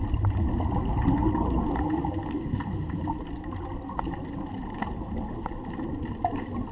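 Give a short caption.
Scuba diver's breathing through a regulator, heard underwater.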